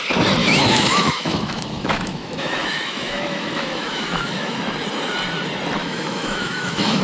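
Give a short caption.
Electric Traxxas RC monster truck driving on a gravel road: its motor whines, rising and falling in pitch with the throttle, over the hiss and crunch of its tyres on the gravel.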